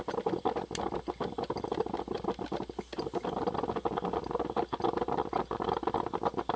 Coffee Percolating Figuried
Was making some coffee this morning and decided to just shoot some audio of it with my tascam and shotgun mic. Enjoy :)